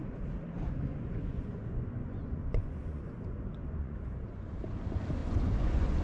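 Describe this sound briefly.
Low wind rumble on the microphone.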